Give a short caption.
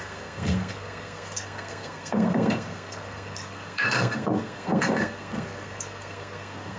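Kitchen clatter: several separate clinks and knocks of glass and metal kitchenware.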